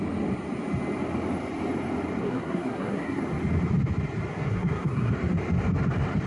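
Stadler Citylink tram-train pulling away on its diesel generators: a steady engine drone with a faint high whine that rises slowly in pitch as it gathers speed. Low gusts of wind noise hit the microphone at times.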